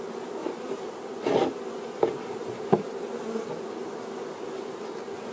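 Honey bees buzzing steadily at the entrance of a swarm box, a freshly hived swarm that has just been stirred up and shaken in. Three short clicks come close together in the middle.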